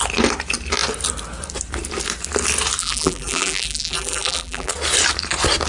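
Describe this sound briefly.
Crunching bites and chewing of crispy fried chicken, an irregular run of crackles, over a low steady hum.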